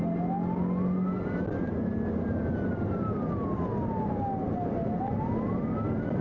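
Police car siren on wail, rising and falling slowly about every five seconds. Beneath it is the steady engine and tyre noise of the cruiser driving, heard from inside the car.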